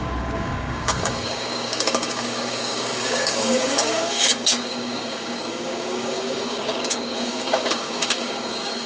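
Small metal clicks and taps of a precision screwdriver working on the tiny screws and parts inside an opened iPhone 6, scattered and irregular, with the sharpest pair of ticks about four and a half seconds in.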